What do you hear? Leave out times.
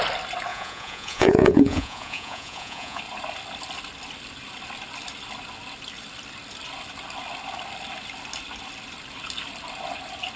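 A camera splashing into a swimming pool.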